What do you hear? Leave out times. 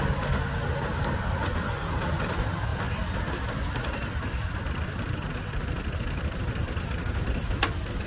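Steady low rumble of road traffic and wind on the microphone of a moving bicycle.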